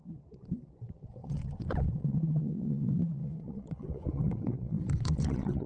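Muffled underwater noise picked up by a phone submerged in a swimming pool: a low rumble of moving water that grows louder about one and a half seconds in, with a few sharp clicks or knocks.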